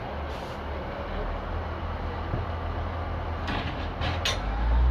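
Two Class 156 Super Sprinter diesel units coupling: a steady low diesel rumble as they close up, then a few sharp metallic clanks as the front couplers meet, a little after halfway. The low engine rumble then swells for about a second.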